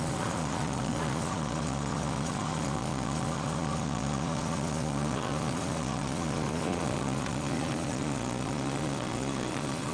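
Aquarium pump humming steadily, a low mains hum, with three faint taps.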